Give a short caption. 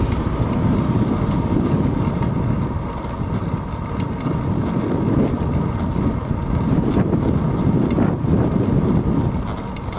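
Wind buffeting a handlebar-mounted GoPro Hero 2 on a moving bicycle, together with road rumble from the tyres on asphalt.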